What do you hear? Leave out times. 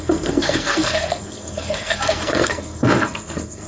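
Water scooped with a steel mug from a plastic bucket and poured and splashed out.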